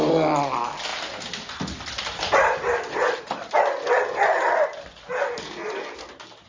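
A dog barking and yelping in a run of repeated calls as it runs, with clicks and clatter from its feet on a wooden floor.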